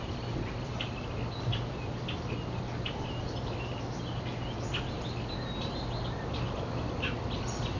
Kingston, ON, Canada - Ornithological Orchestra
The sounds of birds and other wildlife, high up amongst the trees in a residential neighbourhood. The occasional human presence interrupts, but for the most part, the listener is alone with the animals.
20 September 2020, 17:32